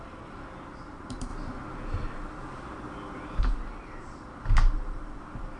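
A few separate keystrokes on a computer keyboard, the loudest about four and a half seconds in, over a faint steady room hum.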